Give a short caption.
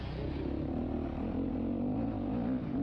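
Yamaha YZ motocross bike engine revving hard and rising and falling in pitch as the rider accelerates and backs off around a dirt track, heard from the rider's helmet.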